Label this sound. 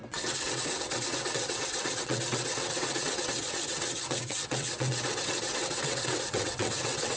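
welder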